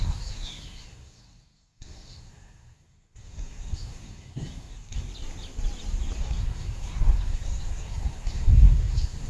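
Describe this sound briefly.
Low rumbling noise on the microphone with faint, scattered bird chirps and a falling whistle.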